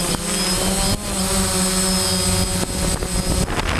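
DJI Phantom quadcopter's four motors and propellers whining steadily, heard from the camera mounted on the drone itself, the pitch shifting slightly as it manoeuvres. Near the end, rushing wind on the microphone takes over from the whine.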